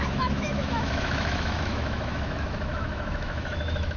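Steady wind rumble and road noise from a moving e-trike, with a few faint, brief voices in the background.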